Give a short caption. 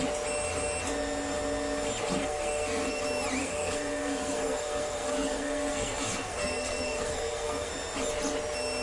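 Alfawise U10 3D printer printing: its stepper motors give short whining tones that start, stop and change pitch with each move of the print head, over the steady hum of its cooling fans.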